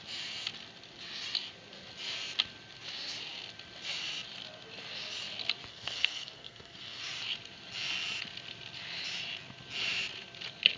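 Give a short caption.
Hand-cranked metal seviyan press turning as dough is forced through its die into thin vermicelli strands.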